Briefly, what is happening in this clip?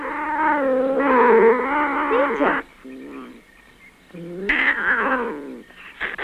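Cat-like caterwauling: about six drawn-out, wavering yowls.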